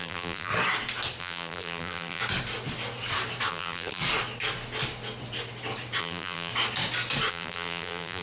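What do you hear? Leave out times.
Large shaggy dog panting hard in short irregular breaths while play-wrestling, with scuffling of paws and bodies on a dog bed and wooden floor.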